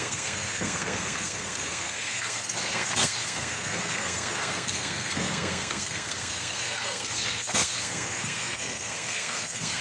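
KEENPRO EM02MC two-cavity PET stretch blow molding machine running: a steady mechanical and air hiss, with a sharp loud burst twice, about four and a half seconds apart.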